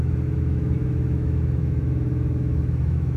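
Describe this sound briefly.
Twin piston engines of an Aero Commander L-26B in cruise flight, heard inside the cockpit as a loud, steady, low drone.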